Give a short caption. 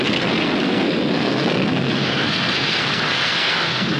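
Artillery barrage landing as final protective fire: a steady, dense rumbling roar of shell bursts, with no single blast standing out.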